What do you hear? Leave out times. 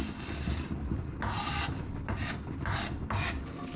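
An onion being peeled and cut on a wooden cutting board: the dry, papery skin crackles and rustles as it is pulled off, in irregular stretches.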